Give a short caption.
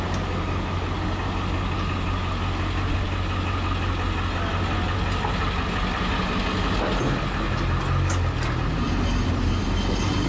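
City street traffic: a steady low rumble of vehicle engines and road noise with a few light clicks.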